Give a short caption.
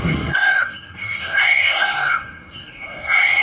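Peacock calls.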